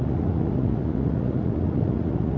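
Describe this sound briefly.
Steady cabin noise of a Boeing 737-700 in flight: the CFM56 engines and the rush of air over the fuselage make an even, low rumble that does not change.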